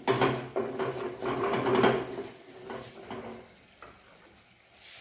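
Wooden spatula stirring and scraping thick gravy around a steel kadai, with light knocks against the pan. The stirring fades out about three and a half seconds in.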